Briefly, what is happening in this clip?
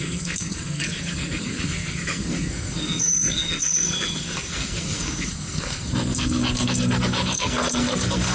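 Australian shepherd panting steadily on a walk, under faint footsteps.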